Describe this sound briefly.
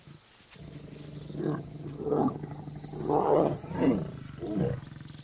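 Lions calling.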